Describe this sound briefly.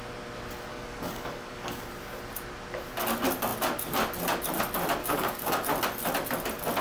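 Pie dough being rolled and worked by hand on a floured stainless-steel table.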